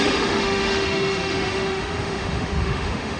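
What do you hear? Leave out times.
Boeing 777 jet airliner on final approach passing low overhead.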